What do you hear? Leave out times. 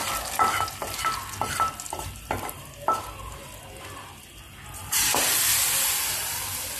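Hot ghee tadka of fried onions poured into a pot of masoor dal, sizzling and fading away.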